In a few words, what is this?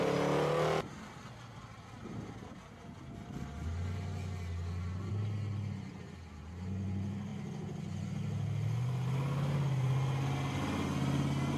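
truck engine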